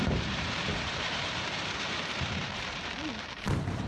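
Aerial fireworks bursting: a boom just after the start, a steady hiss in between, and a sharp, loud bang near the end.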